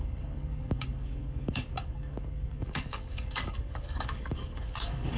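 Scattered clicks and knocks of the hard plastic housing parts of a Ricoh MP 401/402 copier drum unit being handled and fitted together, over a low steady hum.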